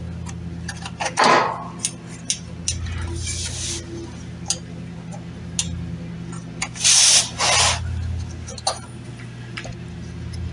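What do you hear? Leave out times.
Metal parts and tools clinking and knocking during work on a riding mower's deck.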